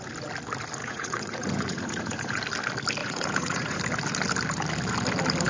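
Tiered bamboo water fountain running: thin streams of water trickling from one bamboo tube into the next and splashing into the basin, a steady trickle with many small splashes.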